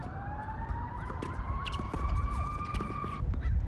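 A siren wailing in a slow rising sweep that cuts off about three and a half seconds in. A few sharp knocks of a tennis ball sound over it.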